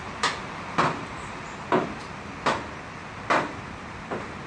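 A run of faint, sharp clicks, about one a second and unevenly spaced, over a quiet background.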